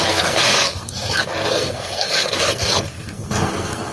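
Dry pasta tipped into a pot of boiling water, a faint rustling, scraping hiss in two spells, the first within the first second and the second from just after one second to about three seconds in.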